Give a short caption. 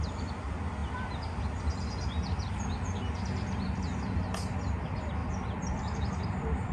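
Songbirds chirping with many short, high calls over a steady low rumble.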